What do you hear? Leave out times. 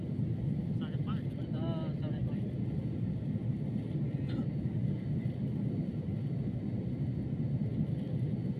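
Steady drone of an airliner in flight, its engine and airflow noise heard inside the passenger cabin.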